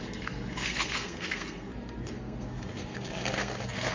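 Baking paper crinkling softly in several short rustles as it is peeled back and handled around a rolled sponge cake.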